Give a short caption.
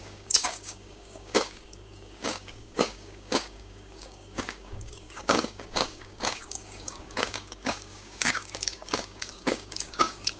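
Frozen buckwheat ice chips coated in matcha powder being bitten and chewed close to the microphone.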